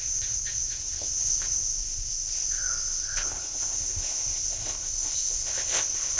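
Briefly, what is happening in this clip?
Insects chirring in one steady, high, unbroken drone, with a few soft rustles and sharp taps as a sneaker is handled.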